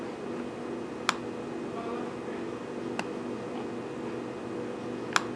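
Four isolated sharp clicks from a Chromebook being operated by hand, one every second or two, over a steady low hum.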